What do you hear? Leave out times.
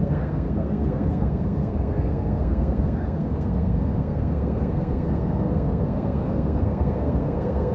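CTA 2600-series rapid transit railcar running along the track, heard from inside the car: a steady rumble of wheels and traction motors.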